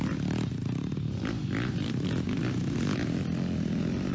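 Small dirt bike engines running and revving, their note rising and falling repeatedly, with more than one engine heard at once.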